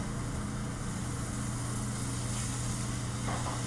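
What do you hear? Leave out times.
Steady drone of a commercial kitchen exhaust hood and gas range, with a low hum.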